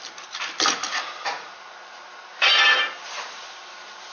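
Plastic and metal parts of a Stihl chainsaw recoil starter clicking and clattering as the rope pulley is worked loose and lifted out of its housing. There are a couple of light clicks, then a louder clatter about two and a half seconds in.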